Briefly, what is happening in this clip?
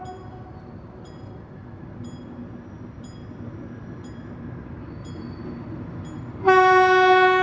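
Horn of a DR class 112 (V 100) diesel locomotive sounding a short blast.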